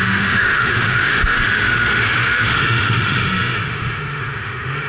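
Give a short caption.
Ski-Doo MXZ two-stroke snowmobile engine running under way, its pitch rising and falling again and again as the throttle is worked along the trail. A few sharp knocks stand out.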